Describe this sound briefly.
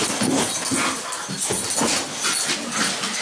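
Two dogs, a boxer and a bulldog, play-fighting: irregular dog vocalisations mixed with scuffling.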